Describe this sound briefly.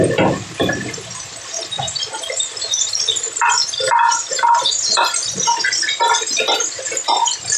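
Hot oil sizzling and crackling in a wok as food fries, with clicks and scrapes of a cooking utensil against the pan and plate.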